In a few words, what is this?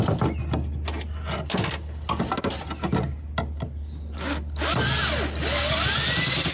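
cordless drill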